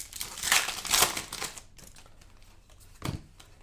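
A trading-card pack wrapper being torn open and crinkled by hand, heaviest in the first two seconds and thinning out after, with a short sharp tick about three seconds in.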